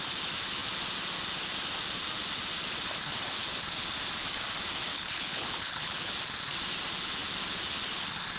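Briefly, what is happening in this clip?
Pressure washer jet spraying water into a 1972 Chrysler New Yorker's engine bay: a steady hiss with a low hum underneath.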